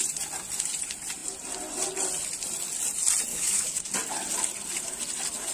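Hose jet of water spraying onto a tractor's metal bodywork and tyres and splashing on the wet ground: a steady hiss of spray.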